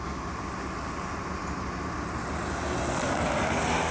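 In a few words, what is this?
crossing bell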